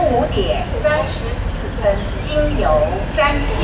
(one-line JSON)
{"title": "Yingge Station, New Taipei City, Taiwan - In the station platform", "date": "2011-11-29 15:39:00", "description": "In the station platform, Birds singing, helicopter\nZoom H4n XY+Rode NT4", "latitude": "24.95", "longitude": "121.35", "altitude": "55", "timezone": "Asia/Taipei"}